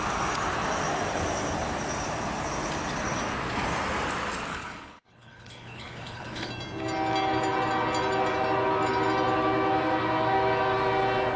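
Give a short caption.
Diesel freight locomotive blowing its horn on approach to a grade crossing.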